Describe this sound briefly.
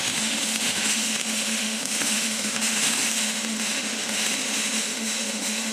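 Stick-welding arc from an E308L-16 stainless steel rod at 60 amps on mild steel.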